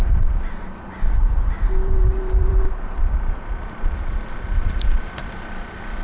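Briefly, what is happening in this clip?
Wind buffeting the microphone in gusts, under a faint steady hum.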